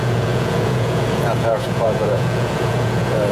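Steady low hum of a paint room's exhaust and intake ventilation fans running.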